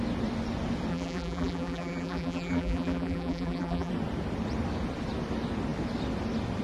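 Steady outdoor background noise with a constant low hum and scattered faint bird chirps; no blast is heard yet.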